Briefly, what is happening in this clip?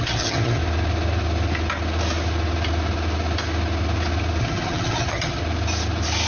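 Kitchen range hood extractor fan running with a steady low hum.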